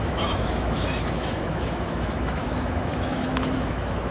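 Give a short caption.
Steady outdoor night ambience with a thin, high, continuous insect trill.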